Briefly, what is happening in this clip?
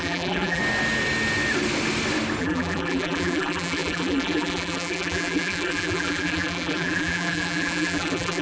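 MakerBot 3D printer printing: its stepper motors whine in short, level tones that start, stop and change pitch as the print head moves, over a steady fan whir.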